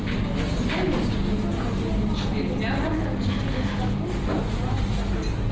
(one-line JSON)
{"title": "Tallinn, Balti jaam, cafe", "date": "2011-04-19 14:10:00", "description": "coffe break during the tuned city workshop.", "latitude": "59.44", "longitude": "24.74", "altitude": "19", "timezone": "Europe/Tallinn"}